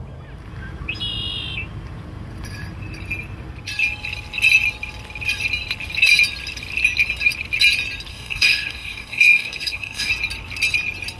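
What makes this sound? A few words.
dance bells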